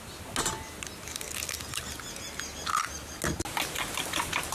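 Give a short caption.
Kitchen prep sounds.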